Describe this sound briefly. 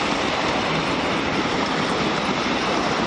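Steel passenger coaches rolling past at close range: a steady noise of wheels on rail.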